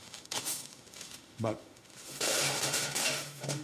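Coins rattling in a small metal noisy-offering pail. There is a single clink about half a second in, then a dense jingling shake lasting about a second and a half near the end.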